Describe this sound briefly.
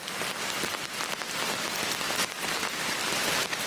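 Steady rain, pattering densely on a clear plastic umbrella held overhead.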